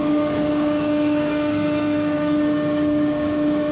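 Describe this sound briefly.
CNC router spindle running steadily while its cutter mills profiles into an MDF panel: a strong, even hum over cutting noise.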